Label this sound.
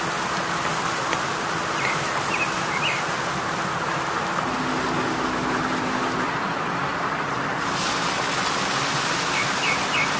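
frying garlic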